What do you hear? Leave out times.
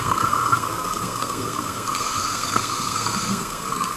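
Underwater ambience picked up by a diving camera on a reef: a steady muffled watery noise with scattered faint clicks and crackles.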